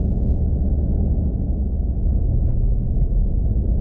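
Steady low rumble of a vehicle driving, heard from inside the cabin: engine and road noise, with a couple of faint ticks.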